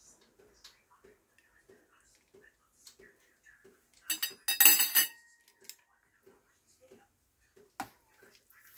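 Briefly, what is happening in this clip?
Kitchen tongs and forks clinking against ceramic plates and a plastic colander while spaghetti is served.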